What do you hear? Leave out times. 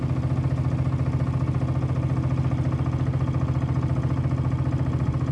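Boat motor running at a steady speed, an even low-pitched hum with a fast pulse.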